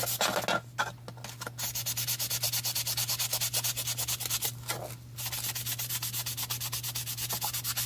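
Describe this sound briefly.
A sanding sponge rubbed in quick back-and-forth strokes over a plastic model car body, scuffing it up as prep for primer.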